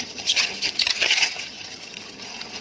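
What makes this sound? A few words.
bubble wrap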